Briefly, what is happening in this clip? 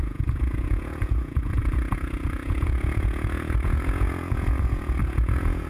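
Honda ATC350X's single-cylinder four-stroke engine running as the machine is ridden.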